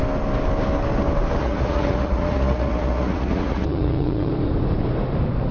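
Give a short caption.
Bajaj Pulsar NS 200 motorcycle's single-cylinder engine running on the move, its pitch climbing and dropping back again several times, under heavy, steady wind noise on the microphone.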